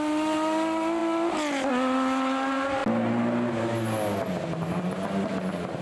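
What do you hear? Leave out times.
Historic rally car, a Porsche 911 with its air-cooled flat-six, driven hard up a twisty stage: the engine rises again and again through the revs, each pull broken off by a gear change or a lift for a bend.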